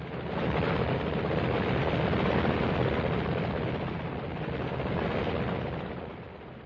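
Helicopter engine and rotor noise as the helicopters take off, swelling in over about a second and then slowly fading away.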